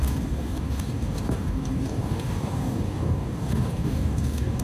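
Bubble-wrapped parcel being handled and cut open with a utility knife: light crinkling of plastic wrap and two sharp clicks about two seconds apart, over a steady low rumble.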